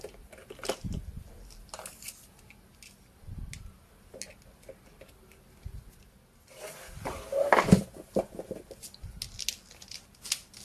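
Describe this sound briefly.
Handling noise from a beyerdynamic Blue BYRD (2nd Gen) neckband earphone set: the rubbery cable and neckband rustle and brush, with small clicks and a few soft knocks against the case and surface.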